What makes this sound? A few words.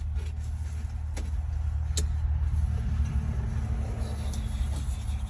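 vehicle engine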